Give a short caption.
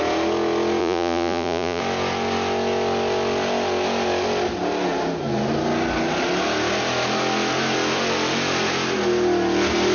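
Pickup truck engine running at high revs under load as it pulls a weight-transfer sled.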